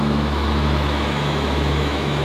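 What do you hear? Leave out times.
Class 143 Pacer diesel railcar pulling away, its underfloor diesel engine throbbing with an uneven pulsing note under rail noise.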